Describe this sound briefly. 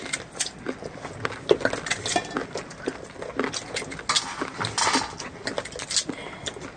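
Irregular light clicks and knocks as red potatoes are cut by hand against a curved sickle blade, the wedges dropping into an aluminium bowl.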